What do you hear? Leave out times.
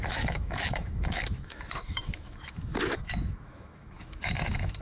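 Irregular metallic clinks and light scraping of small hardware: bolts and tension washers being handled and fitted as new blades are bolted onto a lawn mower blade carrier.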